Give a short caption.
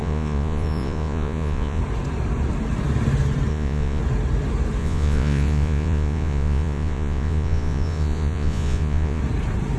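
Steady cabin noise inside a small car driving slowly through rain: engine and tyres on a wet road, with rain on the car body.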